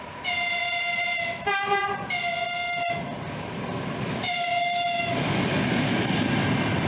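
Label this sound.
train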